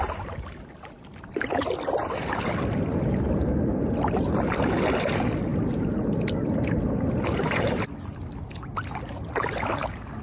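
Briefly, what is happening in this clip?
Stand-up paddle board paddle strokes.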